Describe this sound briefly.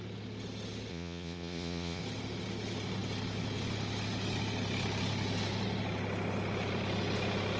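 A heavy engine running steadily, a deep even hum with no change in speed.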